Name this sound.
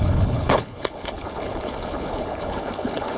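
shotgun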